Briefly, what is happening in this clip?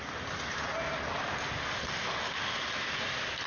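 Ice hockey play in an indoor rink: skates scraping on the ice under a steady hiss, with several sharp knocks of sticks, puck and boards.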